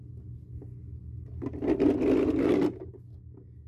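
Plastic wheels of a toy car rattling as it is pushed over brick paving, one burst lasting about a second in the middle.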